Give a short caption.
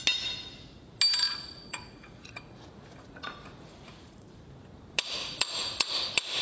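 Hammer driving a steel punch against the spindle-nut lock washer of a truck's steer-axle hub, bending its locking tabs over. The strikes come in several quick runs of metal-on-metal taps with short pauses between, each tap with a bright ring.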